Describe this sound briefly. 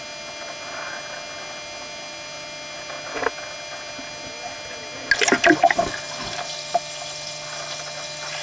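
Swimming pool water lapping and splashing softly around swimmers over a steady hum.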